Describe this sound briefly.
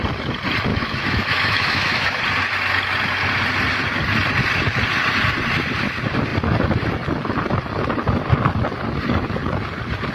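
Wheeled farm tractor's diesel engine running steadily under load as it pulls a plough through the soil.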